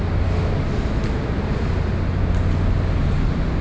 Jinshan South Road, Taipei City - Under the viaduct